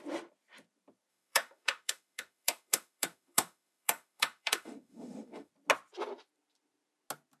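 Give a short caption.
Small magnetic balls clicking and clattering as hands snap and press rows and slabs of them together: quick sharp clicks and short rattling bursts.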